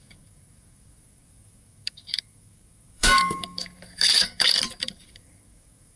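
Single shot from a moderated .30-calibre FX Dynamic Express PCP air rifle: one sharp crack with a brief metallic ring, about three seconds in. About a second later come two loud, rough bursts of noise as the herd of feral hogs scatters.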